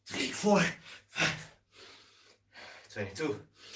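A man gasping and breathing hard from the exertion of continuous burpees. There are loud, voiced, almost spoken breaths about half a second in, again at about one and a half seconds, and about three seconds in, with quieter breaths between them.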